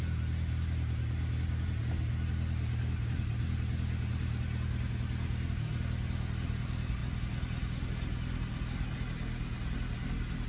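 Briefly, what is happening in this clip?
2011 Suzuki GSR750's inline-four engine idling steadily through an aftermarket Remus exhaust, a deep, even rumble with no revving.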